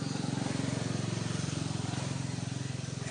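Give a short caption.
A motor vehicle's engine passing by.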